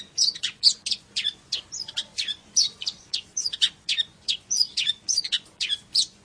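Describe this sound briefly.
Long-tailed shrike (pentet/cendet) singing a fast, continuous run of sharp, varied high notes broken by short buzzy rattles.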